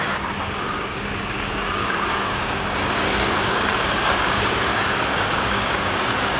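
OO gauge model trains running on the track: a steady whirr and rumble of motors and wheels on the rails, with a faint steady hum and a brief high tone near the middle.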